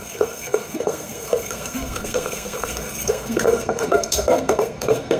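Metal spoon stirring thick dosa batter in a stainless steel pot, with wet stirring and spoon clinks against the pot's sides; the clinks come faster and louder about halfway through. The batter is being mixed and thinned with water to the right consistency.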